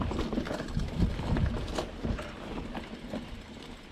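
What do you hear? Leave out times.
Trek Marlin 7 hardtail mountain bike ridden over a dirt singletrack: tyres rolling on dirt and leaf litter, with steady rattling and knocking from the chain and frame over bumps.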